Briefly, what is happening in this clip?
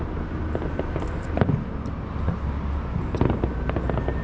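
Distant aerial fireworks display: shells bursting in irregular booms and crackles, over a steady low rumble of traffic.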